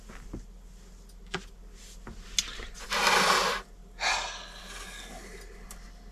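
A few light clicks and knocks, then two short breathy rushes, like a person gasping and then sighing out, about three and four seconds in.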